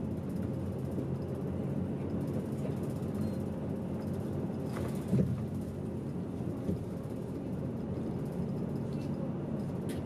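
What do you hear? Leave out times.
Cabin noise of a medium-size route bus on the move: the engine hums steadily under road and tyre noise.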